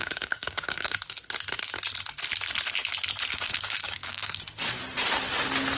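Clear plastic wrapping on a small clipboard crinkling and crackling under fingernails in rapid taps and scratches. About four and a half seconds in, it turns into a steadier rustling hiss.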